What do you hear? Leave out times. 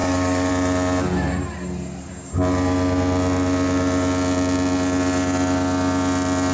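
A cruise ship's horn sounding two long, deep blasts.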